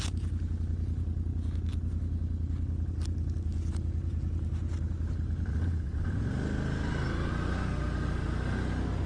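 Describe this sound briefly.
Can-Am ATV engine running as the quad is ridden at low speed.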